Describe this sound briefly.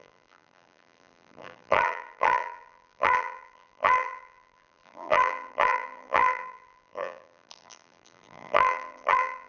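A dog barking over and over in short, sharp barks, often two or three close together, with brief pauses between the runs.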